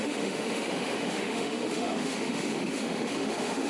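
Indian Railways passenger coaches running past along the platform: a steady noise of wheels on the rails.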